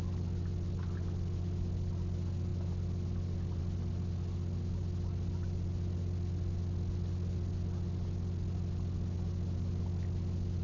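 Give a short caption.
A steady low droning hum that does not change, with faint scattered small clicks over it.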